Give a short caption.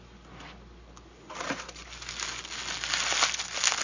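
Plastic bubble wrap crinkling and rustling with sharp crackles as a wrapped item is pulled out and unwrapped by hand.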